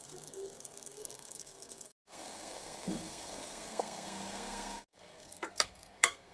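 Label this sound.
frying pan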